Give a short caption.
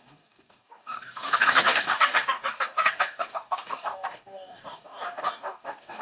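Hybrid chickens squawking and clucking loudly as they are caught and handled. There are two loud spells.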